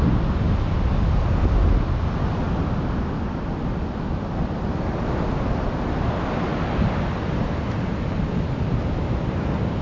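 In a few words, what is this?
ocean waves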